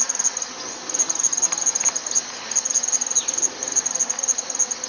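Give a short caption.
Insects trilling in a high, finely pulsed drone, broken now and then by short pauses, with faint short chirps and two sharp clicks behind it.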